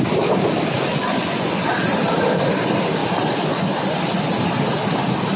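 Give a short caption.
Heavy storm rain pouring steadily.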